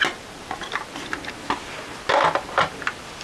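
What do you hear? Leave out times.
Plastic clicks and rattles of a cassette tape being handled and loaded into a Lakeshore classroom cassette player, its tape door snapped shut.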